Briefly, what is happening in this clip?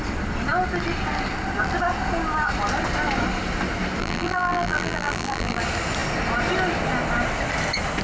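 Subway train running through a tunnel, heard from inside the front car: a steady low rumble of wheels and running gear. Indistinct voices come and go over it.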